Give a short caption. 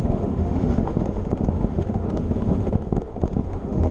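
Mountain bike ridden along a packed dirt trail: steady rumble of the tyres and the bike over the ground, with wind buffeting the microphone and scattered small rattles and knocks.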